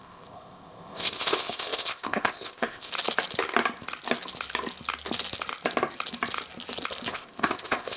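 Homemade electric airsoft BB gun running: its hobby motor hums steadily, and from about a second in comes a rapid, irregular clatter of 6 mm plastic BBs being flung out and striking the cardboard target box and paper targets.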